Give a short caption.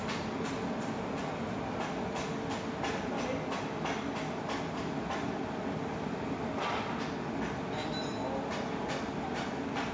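ADK 100 HP four-pole, foot-mounted (B3) electric motor running on its quality-control test: a loud, steady machine hum and cooling-fan rush with a steady tone.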